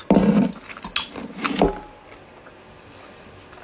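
A person biting into lavashak, a sour pomegranate fruit leather topped with pomegranate seeds: a short muffled mouth-and-throat noise, then a few sharp mouth clicks, all within the first two seconds.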